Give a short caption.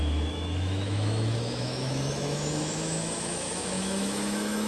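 Toyota 2JZ turbocharged inline-six in a tuned 80-series Supra running a pull on a chassis dynamometer.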